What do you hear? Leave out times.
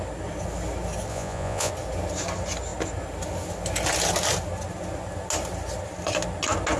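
Scattered light clicks and taps of hands setting María biscuits into a metal cake mould of creamy mixture.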